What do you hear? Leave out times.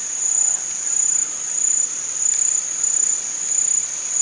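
Insects chirring in a steady, high-pitched, rhythmically pulsing drone. Faint bird chirps sound now and then.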